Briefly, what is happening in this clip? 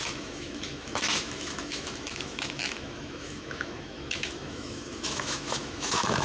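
Paper rustling and crinkling as hands handle a craft of yellow paper wrapped round a tube, with scattered taps and knocks against it and the table.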